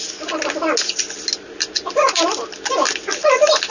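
Scattered sharp clicks and light handling noise from a fabric strap being fitted onto the plastic band of an EMS face-lift device.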